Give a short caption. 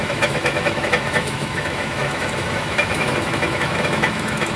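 Shoptask lathe-mill combo's mill spindle running with a twist drill cutting into a steel post, a steady machine hum with cutting noise.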